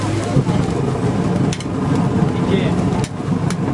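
A metal utensil clinking and scraping on a steel griddle, a few sharp clicks over a steady low hum and background noise.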